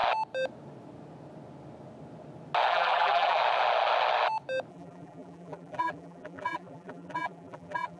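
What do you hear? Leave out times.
Yaesu VX-8DR handheld transceiver scanning the airband.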